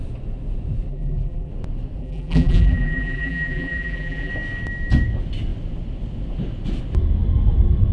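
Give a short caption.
Electric suburban train running, heard from inside the carriage.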